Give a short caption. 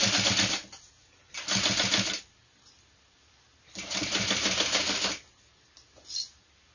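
Sewing machine stitching a seam through layered cotton fabric, running in about nine stop-start bursts of fast, even stitching.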